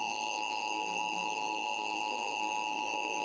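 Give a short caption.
Emergency Alert System attention signal.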